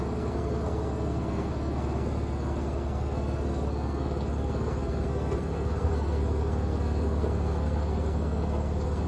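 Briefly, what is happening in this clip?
Kenmore 796.41392.511 front-load washing machine in its final spin, the drum turning at high speed with a steady low hum and whir. It is noisier than usual because of a heavy, unbalanced load.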